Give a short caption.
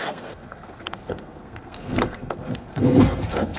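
Nylon fabric rustling and scraping in irregular bursts as a folding camp cot's fabric is stretched over its pole frame, with knocks and clicks from the poles being fitted.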